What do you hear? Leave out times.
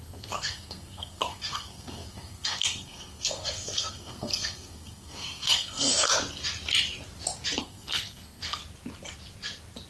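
Close-up chewing of a mouthful of rice and rohu fish curry, with many short, irregular wet clicks.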